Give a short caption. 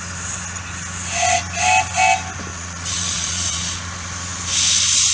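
Miniature steam locomotive working.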